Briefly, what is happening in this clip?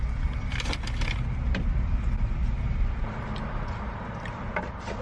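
Steady low rumble inside a car with its engine running, with scattered short crinkles and clicks from a paper fast-food bag being handled.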